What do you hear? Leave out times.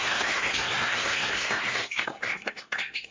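Audience applauding.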